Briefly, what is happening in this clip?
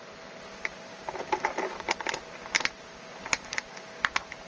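A small dog chewing a plastic bottle: irregular crackles and clicks of the plastic over a steady hiss and faint hum.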